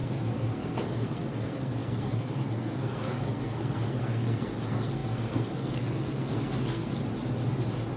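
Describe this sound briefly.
Colored pencil shading on paper: a soft, continuous scratching of the lead being stroked back and forth, over a low steady hum.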